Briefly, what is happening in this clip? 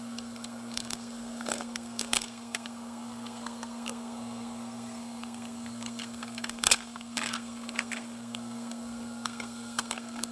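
Clear plastic release film being peeled off the double-sided tape on an EPDM roof flashing and crumpled up by hand.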